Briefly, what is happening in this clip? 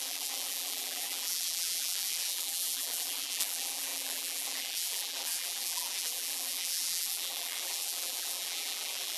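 Steady din of a row of CNC machining centres running: a constant hum with several steady tones over a hiss.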